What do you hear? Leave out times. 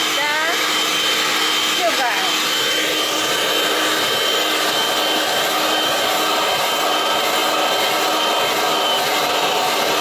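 Electric hand mixer running steadily, its beaters whisking egg whites for meringue in a glass bowl: a constant motor whine with a steady high tone, a little bit noisy.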